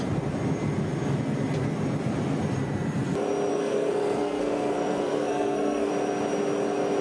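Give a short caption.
Inside a small propeller plane's cabin: steady engine and propeller noise on the approach.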